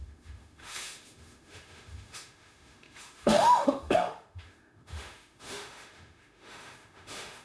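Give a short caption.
A person coughing over and over in a long fit.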